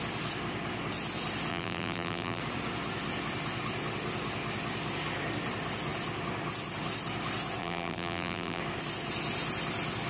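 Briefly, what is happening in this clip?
Compressed-air paint spray gun hissing steadily as it sprays paint.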